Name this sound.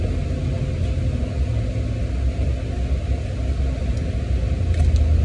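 rumble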